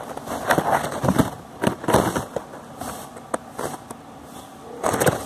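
Irregular rustling and crackling with sharp clicks: movement and handling noise from someone filming close in among leaves and twigs.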